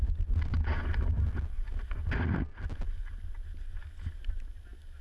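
Snowboard sliding and scraping over snow, with heavy wind buffeting on the action camera's microphone; the noise swells louder about two seconds in.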